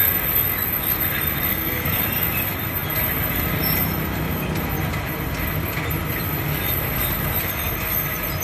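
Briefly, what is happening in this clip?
Steady low rumble of a diesel engine: the amphibious excavator running as it moves on its pontoon tracks through the water.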